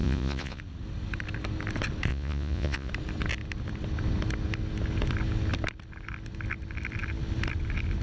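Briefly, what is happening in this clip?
Suzuki GSX-R1000 inline-four engine running under way.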